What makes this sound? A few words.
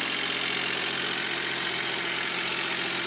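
skid steer engine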